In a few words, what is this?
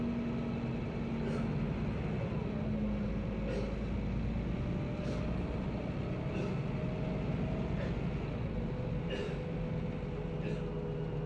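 bus engine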